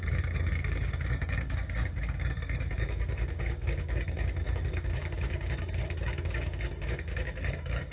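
A loud engine running steadily with a rough exhaust, many sharp pops through it.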